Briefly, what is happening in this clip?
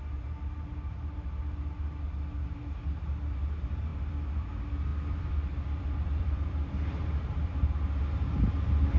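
Diesel freight locomotives led by NS 8099, a GE ES44AC, approaching with a steady low engine drone that grows louder throughout.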